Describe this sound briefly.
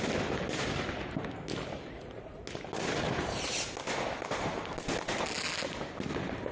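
A continuous barrage of fireworks and firecrackers.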